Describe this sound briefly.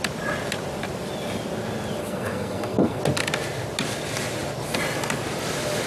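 Scattered light knocks and taps of a hammer and a rough-cut oak trim board being set against wooden siding.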